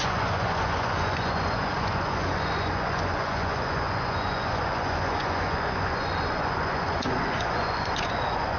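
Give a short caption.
Light clicks and taps as a folded wooden bucksaw is handled and its tie strings are undone.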